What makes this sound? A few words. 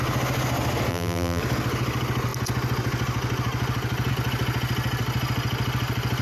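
vehicle engine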